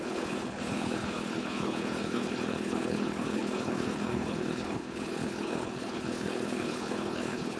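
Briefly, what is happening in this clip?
Portable hydraulic power unit for a rescue tool, its small engine running steadily to drive the tool being worked on a car door.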